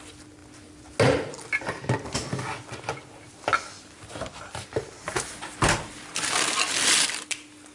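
A door opened with a sharp clunk of its latch about half a second in, then light knocks and shuffling steps, and another heavy thud about five and a half seconds in, followed by a short rushing noise over a faint room hum.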